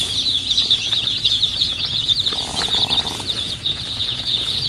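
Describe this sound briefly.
A flock of young Pancamurti kampung chicks (native Indonesian village chickens) peeping: a dense, continuous chorus of short, high-pitched peeps.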